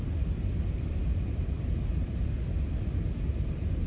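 Steady low rumble inside the passenger cabin of an Airbus A380 in flight on approach to land: engine and airflow noise with no distinct events.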